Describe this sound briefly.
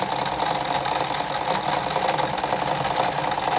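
Mercedes 340FB electric sewing machine running steadily, sewing a zigzag stitch set to stitch length 1.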